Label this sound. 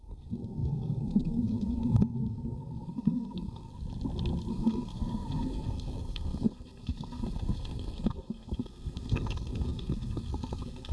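splash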